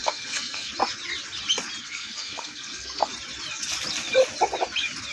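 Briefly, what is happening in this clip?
Poultry yard chorus: many short, high chirps and clucks from guineafowl and caged fowl, running continuously, with scattered sharp clicks.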